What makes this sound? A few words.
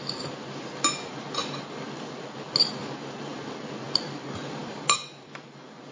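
cutlery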